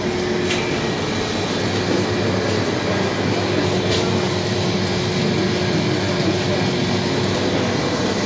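Steady machine hum of refrigerated display cases and shop ventilation, with a faint constant tone and a couple of faint ticks.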